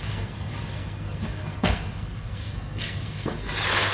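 Sharp clicks from handling the LED strobe's wiring as the bare wire ends are touched to the power source, one at the start and one about one and a half seconds in, with fainter ticks between. A steady low hum runs underneath, and a rush of noise swells near the end.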